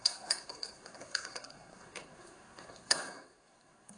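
Glass clip-top jar being closed: small clicks and rattles of the glass lid and its wire clasp as the lid is pressed down, then the clasp snapping shut with one sharp click about three seconds in.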